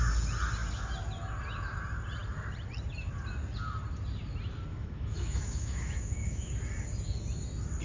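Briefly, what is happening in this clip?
Outdoor birdsong.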